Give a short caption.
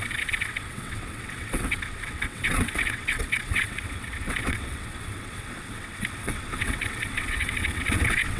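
Dog sled runners sliding over snow with a steady scraping hiss as the team pulls the sled along, over a low rumble of wind on the microphone.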